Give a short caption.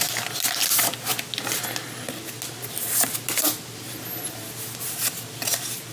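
A foil Pokémon card booster pack being torn open and its cards handled: faint crinkling with a scatter of short, sharp clicks and snaps.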